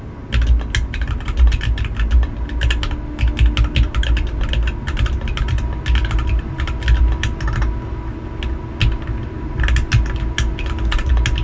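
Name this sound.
mechanical keyboard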